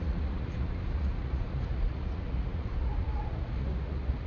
國防里, Hualien City - Environmental sounds
Aircraft flying through, Traffic Sound, Environmental sounds
Please turn up the volume
Binaural recordings, Zoom H4n+ Soundman OKM II
Hualien County, Taiwan, February 2014